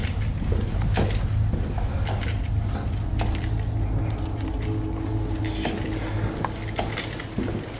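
Small metal items carried by a walking person jingling and clinking irregularly with his steps, over a steady low hum.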